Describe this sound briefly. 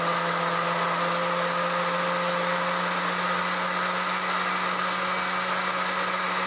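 Electric kitchen blender running, grinding dry fish-feed pellets into powder.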